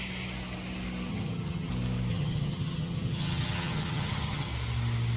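Water hissing into steam on a hot flat-top griddle as it is scrubbed, with a fresh burst of hiss about three seconds in that fades away. Underneath, a steady low engine-like drone runs throughout.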